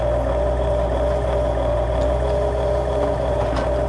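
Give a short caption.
Radio-controlled toy excavators running while the Huina digs: a steady engine-like drone over a low hum, with a wavering higher whine that comes and goes and a few short clicks and scrapes.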